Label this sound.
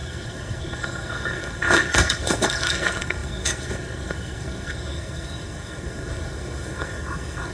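axe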